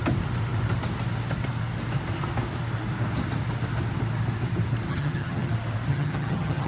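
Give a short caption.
Open passenger car of a small amusement-park train rolling along its track: a steady low rumble with scattered light clicks and knocks from the running gear.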